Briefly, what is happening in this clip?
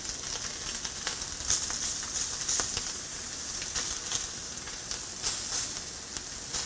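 Spam slices sizzling steadily on a hot ridged grill pan with small crackles, the sizzle swelling briefly a few times as they are brushed with teriyaki sauce.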